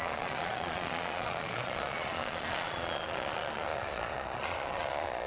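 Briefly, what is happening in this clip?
Boeing 737-800's CFM56-7B jet engines at takeoff thrust during the takeoff roll: a loud, steady rush with faint whining tones that slide down in pitch as the jet passes.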